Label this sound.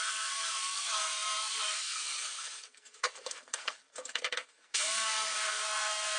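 jigsaw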